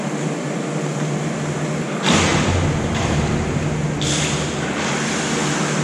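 Ice-arena ambience: a steady ventilation hum under a noisy hiss. About one and a half seconds in, a louder burst of hiss with a deep rumble starts suddenly, and a second hiss rises about three and a half seconds in.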